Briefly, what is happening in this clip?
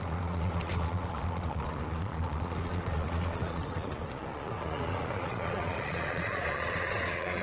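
LEGO model freight train of hopper cars rolling past close by on plastic track, its wheels clicking rapidly and evenly over the track joints and growing louder as it nears. Voices of a crowd murmur underneath.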